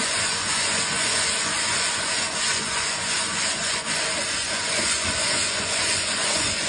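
Sponge scrubbing a soapy stainless-steel sink: a steady wet, foamy scrubbing hiss.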